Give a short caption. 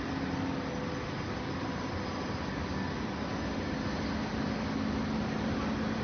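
Automatic horizontal hydraulic baler running: a steady drone from its motor and hydraulic pump, with a hum that holds a few steady tones.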